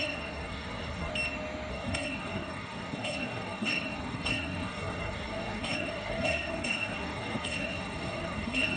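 Touchscreen control panel of an automatic coaxial cable cutting and stripping machine beeping once for each key tap as a length value is entered. About a dozen short, identical high beeps come at uneven intervals over a steady faint hum.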